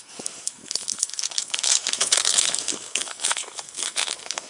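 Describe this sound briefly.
Plastic lure packaging crinkling and crackling as it is handled and pulled open by hand, in quick irregular bursts.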